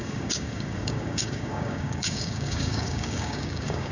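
Dry kindling sticks clicking and snapping as they are set into a teepee fire lay: four sharp clicks, the loudest a little after two seconds in, over a steady low rumble.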